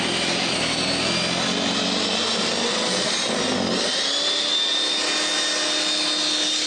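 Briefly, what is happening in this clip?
WEN 5662 13.5-amp electric snow thrower running with a steady high motor whine as it clears snow.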